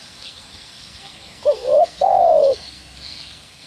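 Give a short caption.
Spotted dove cooing.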